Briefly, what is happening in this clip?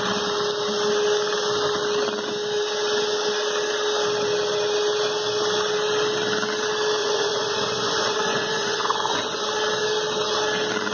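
Electric hand mixer running at a steady speed, a constant motor whine, its twin beaters whisking whipped cream and condensed milk together in a bowl.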